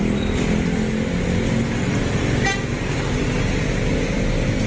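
City street traffic: a large city bus's engine running as it drives past, with motorcycles and cars around it. A short horn toot about two and a half seconds in.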